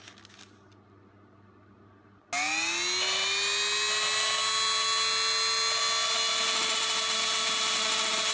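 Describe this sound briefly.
A handheld electric rotary tool fitted with a pink grinding stone spins up with a rising whine.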